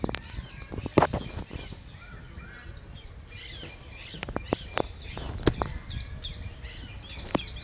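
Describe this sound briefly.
Small birds chirping and twittering in a dense chorus of quick, high calls.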